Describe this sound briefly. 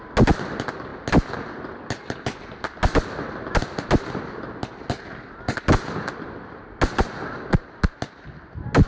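Fireworks display.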